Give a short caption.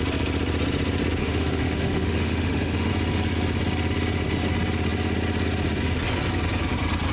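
Yamaha Super Ténéré's 1200 cc parallel-twin engine running at low road speed as the loaded bike rolls slowly along a dirt street, a steady low drone whose note shifts a little a few times.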